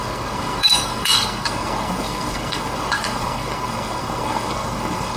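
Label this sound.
dishes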